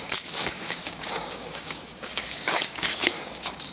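Footsteps and rustling: an irregular string of crackling clicks, with the sharpest ones shortly after the start and about three seconds in.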